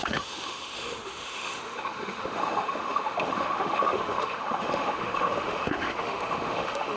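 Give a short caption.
Underwater sound through a camera housing.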